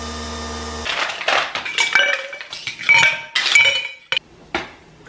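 Cutlery clinking and scraping against dishes in a string of sharp clinks and knocks. A steady appliance-like hum cuts off about a second in, before the clinking starts.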